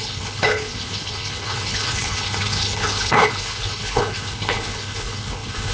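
Sliced onions sizzling as they fry in hot oil in an aluminium karahi, stirred with a wooden spoon. A few sharp knocks against the pan, the loudest about three seconds in.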